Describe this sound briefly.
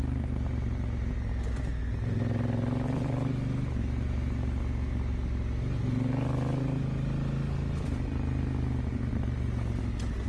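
Honda Africa Twin Adventure Sports' parallel-twin engine running under way on a gravel track.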